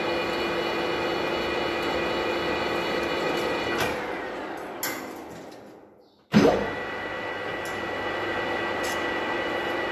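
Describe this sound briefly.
Geared manual lathe running with a steady gear whine through a threading pass.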